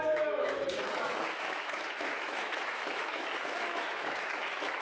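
A group of people clapping, a dense round of applause that starts about half a second in. It follows the tail end of the group's long voiced call falling in pitch.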